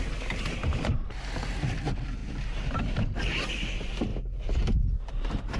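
Pleated cab blinds being slid shut across a van's door window and windscreen: a sliding rustle broken by several clicks as the blinds move and latch.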